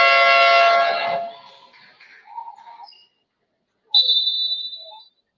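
A basketball arena's game buzzer sounds for about a second and a half, apparently ending the time-out. About three and a half seconds in, a referee's whistle gives one short blast.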